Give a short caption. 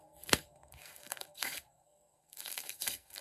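Glossy slime being squeezed and pressed by hand, with sharp pops and crackles as trapped air bursts.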